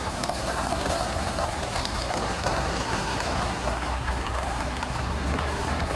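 A full-size van driving slowly past at close range, its low engine rumble growing louder about four seconds in as it comes alongside, over a steady din of street noise.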